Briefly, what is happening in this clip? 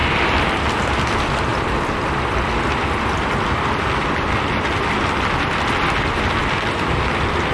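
Steady rain falling.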